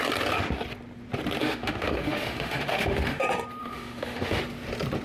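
Cardboard box and packaging of an acrylic dog bowl stand being handled and opened: repeated rustling and scraping with light knocks and clinks.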